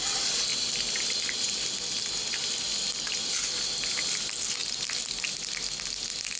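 Cumin seeds sizzling in hot oil in a wok as they fry until they brown: a steady hiss with sharp crackles and pops that come more often after about three seconds.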